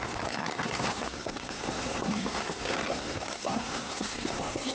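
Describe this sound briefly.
Plastic-gloved hands pouring flour over raw chicken pieces and tossing them in it in a stainless steel bowl: a dense, irregular patter of rustles and small clicks.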